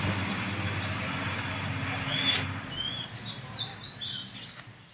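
A motor vehicle's engine hum fading away over the first three seconds, then small birds chirping in a run of short calls, with one sharp click midway.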